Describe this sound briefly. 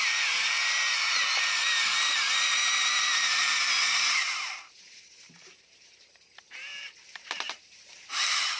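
Electric motors of a Huina remote-control toy excavator whining as its arm, bucket and tracks move.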